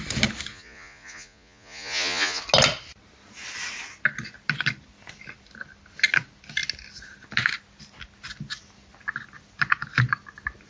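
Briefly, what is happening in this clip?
Irregular small clicks, scrapes and crunches of hands working on a tar-filled wooden Model T trembler coil box while fitting a new capacitor.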